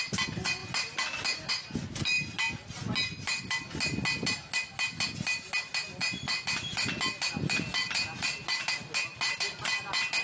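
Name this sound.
hammer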